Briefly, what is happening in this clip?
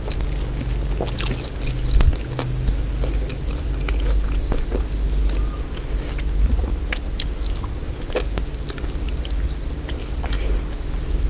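Close-miked mouth sounds of a person biting and chewing oxtail stewed in tomato sauce. Sharp clicks and crunches are scattered irregularly throughout.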